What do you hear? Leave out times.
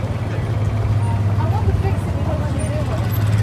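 A motor vehicle's engine running with a steady low hum under background crowd chatter.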